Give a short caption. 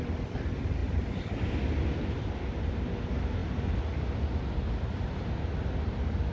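Street ambience at a tram stop: wind rumbling on the microphone over traffic noise.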